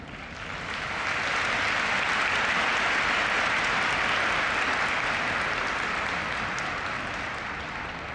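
Stadium crowd applauding, swelling about a second in, holding, then slowly dying away near the end.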